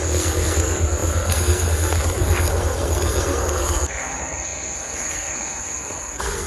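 Insects, crickets by their steady high trill, calling. A low mechanical hum under them stops abruptly about four seconds in and comes back near the end.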